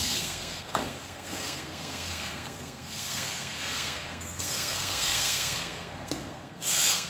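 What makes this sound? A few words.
dump truck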